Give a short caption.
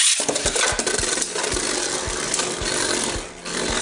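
Two Beyblade Burst spinning tops, Hazard Kerbeus and Hell Salamander, whirring and scraping across a plastic stadium floor and clashing.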